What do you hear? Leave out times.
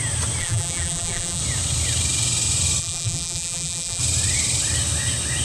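Outdoor insect chorus: a steady high-pitched insect buzz.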